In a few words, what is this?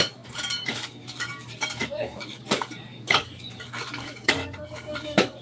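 shovel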